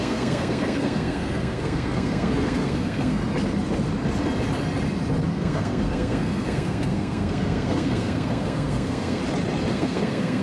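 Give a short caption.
Freight train rolling past at speed, a steady loud rumble of its cars with wheels clacking over the rail joints.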